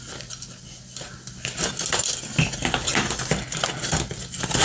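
Small irregular plastic clicks and rustles of hands handling computer cooling-fan wires and cable ties, getting busier about two seconds in.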